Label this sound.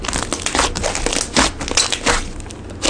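slime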